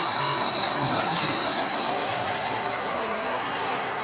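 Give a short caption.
Streetcar wheels squealing on the rails.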